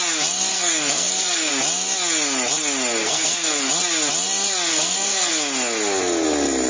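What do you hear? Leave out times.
Ported Holzfforma G372XP two-stroke chainsaw running on its own without cutting.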